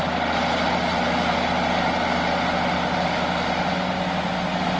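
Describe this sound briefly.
Farm tractor engines running steadily while a Brent grain cart's unloading auger pours shelled corn into a gravity wagon.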